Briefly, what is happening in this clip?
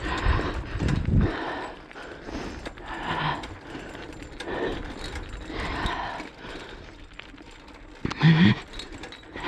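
A runner going fast behind a pulling sled dog.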